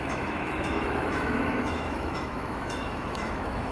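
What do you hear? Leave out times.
Plasser & Theurer track maintenance vehicle running on the rails, its diesel engine and wheels growing louder as it comes near.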